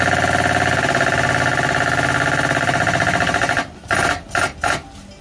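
Air-over-hydraulic foot pump running with a rapid steady pulse, driving a press cylinder that pushes a new subframe bushing into place. It stops about four seconds in, followed by a few short bursts.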